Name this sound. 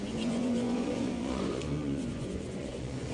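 vehicle engine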